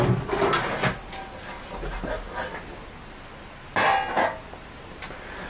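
Sheet-metal top cover of a Technics SH-E60 graphic equaliser being slid off its chassis, giving a run of clattering knocks in the first second and one louder metallic knock about four seconds in.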